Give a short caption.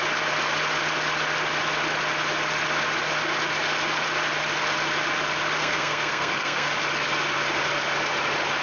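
X'Air microlight's engine and propeller running on the ground during a propeller RPM test.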